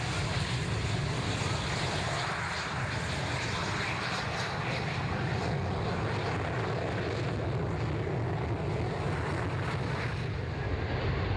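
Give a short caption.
Jet noise from several BAe Hawk trainers' Rolls-Royce Turbomeca Adour turbofans at high power on the takeoff roll: a loud, steady rush with a heavy low rumble.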